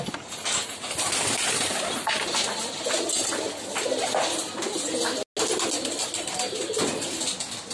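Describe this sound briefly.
Domestic pigeons cooing again and again, with wings flapping as birds take off from the roof.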